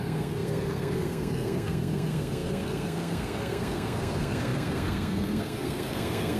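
Steady road traffic noise, with motorcycles and cars passing.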